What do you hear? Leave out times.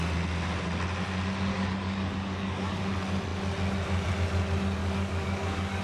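Farm tractors, a John Deere and red International Harvester machines, driving past one after another at slow parade pace, their engines running with a steady low drone.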